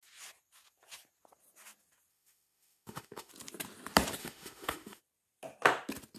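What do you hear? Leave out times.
Clear packing tape along the seam of a cardboard shipping box being cut and torn open, in irregular scraping, ripping bursts with short pauses between.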